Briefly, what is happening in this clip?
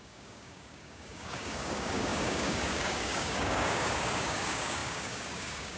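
Sea waves surging.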